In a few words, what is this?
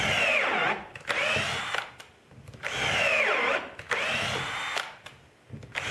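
drill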